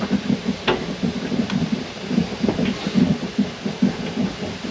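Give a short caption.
Water-bath canner of boiling water bubbling in a steady, irregular patter as jam jars are lifted out with a wire jar lifter. A few sharp clicks come from the lifter against the glass jars.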